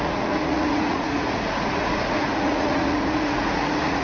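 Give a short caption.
Rotary drum dryer of a straw pellet line running: a loud, steady machine whir with a constant hum tone, unchanging throughout.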